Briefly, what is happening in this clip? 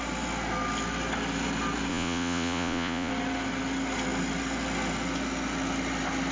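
New Holland LS190 skid steer's diesel engine running steadily at working revs as the machine drives and pushes dirt with its bucket, the engine note wavering slightly.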